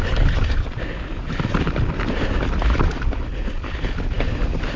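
Mountain bike riding over rough, muddy trail: a constant low rumble of wind buffeting the camera microphone, with frequent clicks and knocks from the bike's chain and tyres rattling over the ground.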